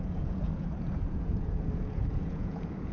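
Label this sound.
wind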